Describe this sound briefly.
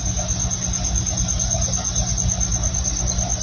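A cricket chirping in a steady, high, rapidly pulsed trill without a break, over a low steady hum.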